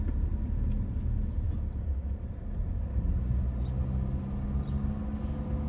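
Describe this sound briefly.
A car being driven, heard from inside the cabin: a steady low rumble of engine and road noise.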